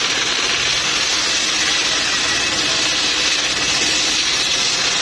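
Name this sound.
circular saw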